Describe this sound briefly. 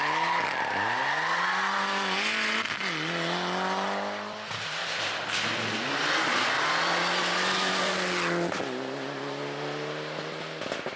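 Rally cars driven flat out, engines revving up through gear after gear as they pass, with tyre squeal and sliding through the corners.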